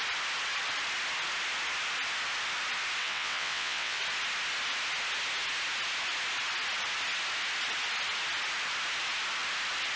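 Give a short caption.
Steady, even hiss like radio static, with no motor or propeller tone standing out.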